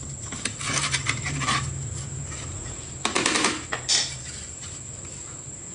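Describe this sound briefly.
Irregular metallic knocks, clinks and scraping as the corroded metal housing of an old Hitachi G13S1 angle grinder is handled and struck on a rusty block while it is taken apart. Several louder clattering spells stand out.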